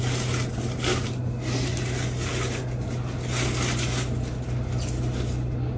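Packing material rustling and crinkling in several uneven bursts as a statue part is unwrapped, with a sharper crackle about a second in and another near the end.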